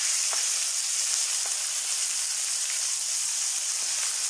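Ginger-garlic paste, slit green chillies and whole spices sizzling steadily in hot oil in a karahi, with a few faint ticks.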